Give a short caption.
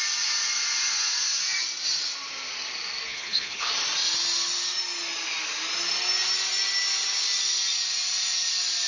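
Electric power tool running continuously.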